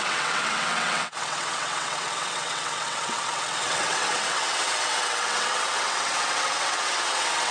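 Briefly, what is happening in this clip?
1999 Ford Taurus engine running at idle.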